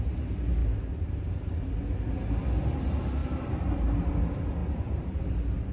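City street traffic: a continuous low rumble of passing vehicles with a broad haze of noise that swells a little midway through.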